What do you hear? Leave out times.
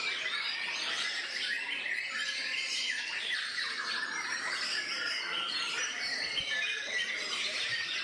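White-rumped shama singing in its contest cage among many other caged songbirds singing at once, making one continuous, dense mass of rapid chirps, trills and whistles with no pause.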